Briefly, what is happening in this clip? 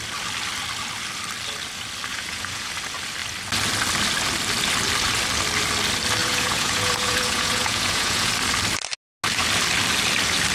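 Hot oil sizzling steadily around a whole flour-dredged cabrilla just lowered in to deep-fry.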